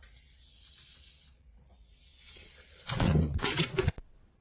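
Dogfish skin being peeled back from the flesh with pliers, a rasping, tearing hiss. About three seconds in comes a loud clatter of knocks as a hand strikes the tripod and the phone mount breaks, and the sound cuts off abruptly.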